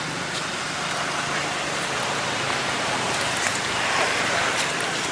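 Steady outdoor background noise with a low, even hum and no distinct event, of the kind distant road traffic makes.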